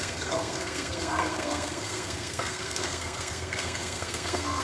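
Breadcrumb-coated pork strips frying in hot oil in a small pan: a steady sizzle with scattered small pops.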